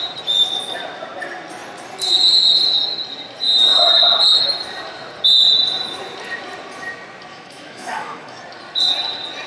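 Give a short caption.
A wrestling bout in a large hall: about a dozen short, high-pitched squeaks at irregular intervals.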